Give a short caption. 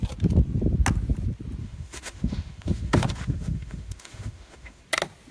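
Hands handling a cardboard oil filter box and a plastic motor oil jug: rustling and rumbling handling noise with a scatter of sharp clicks and knocks.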